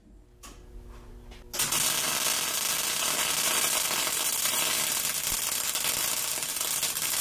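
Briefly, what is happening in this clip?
Wire-feed welder arcing on a steel C-channel frame.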